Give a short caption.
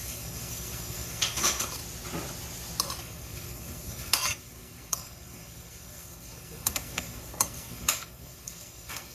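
A metal spoon stirring and mixing barley bibimbap in a stainless steel bowl, with frequent irregular sharp clinks of the spoon against the bowl over a steady low hum.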